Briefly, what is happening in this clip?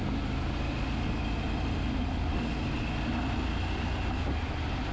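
Off-road vehicle's engine running steadily while driving, with road noise.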